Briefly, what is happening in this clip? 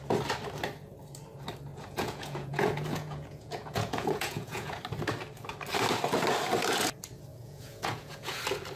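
Toy packaging being handled: cardboard and plastic crinkling, rustling and scraping in irregular bursts as the insert is slid out of the box.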